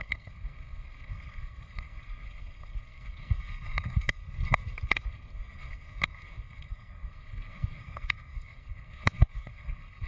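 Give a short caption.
Mountain bike descending a gravel forest trail at speed, heard from a chest-mounted GoPro: steady tyre noise on the gravel and wind rumbling on the microphone, broken by frequent sharp rattles and knocks from the bike jolting over bumps.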